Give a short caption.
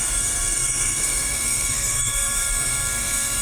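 Small liquid-circulation pump running with a steady, buzzing hum of many steady tones.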